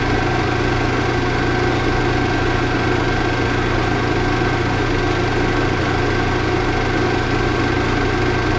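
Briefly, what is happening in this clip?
16mm film projector running: a steady mechanical whir with a constant high whine over a low hum.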